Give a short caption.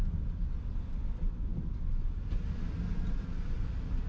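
Steady low rumble of a car driving slowly, engine and tyre noise heard from inside the moving car.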